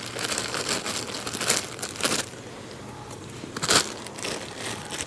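Crinkling and rustling of a packet being handled, irregular through the first couple of seconds, then quieter, with one sharp click about four seconds in.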